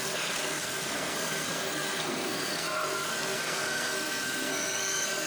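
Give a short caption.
Two-spindle CNC router with its spindle running and routing into MDF: a steady rushing machine noise with a high whine that shifts pitch slightly now and then.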